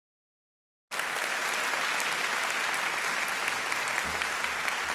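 Audience applause that cuts in suddenly about a second in after silence, then goes on steadily as dense, even clapping.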